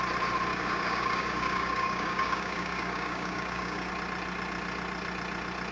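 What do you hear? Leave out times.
Seat Toledo's 1.9 TDI (AFN, 110 hp) four-cylinder turbodiesel idling steadily, heard from inside the cabin.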